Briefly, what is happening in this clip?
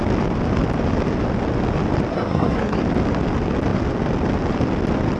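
Steady roar of a Cessna 340 in cruise-climb: rushing airflow mixed with the drone of its twin turbocharged six-cylinder piston engines, heard from the tail with wind buffeting the microphone. The sound is a deep, even rumble that does not change.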